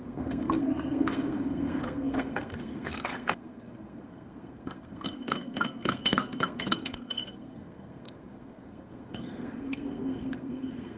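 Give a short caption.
Small photo-etched metal ship-model fittings being handled with metal tweezers.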